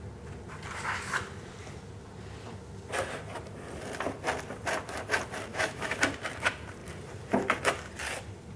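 Grey packing foam blocks rubbing and scraping against the machine's rails and housing as they are worked loose and pulled out by hand. There is a soft rustle about half a second in, then a quick run of short rubs and squeaks through the second half.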